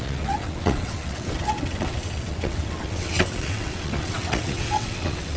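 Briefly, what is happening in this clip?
Steel passenger coaches rolling slowly past on jointed track: a steady low rumble from the wheels.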